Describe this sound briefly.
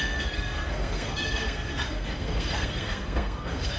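Narrow-gauge steam train's passenger cars rolling past on the track with a steady low rumble and clickety-clack.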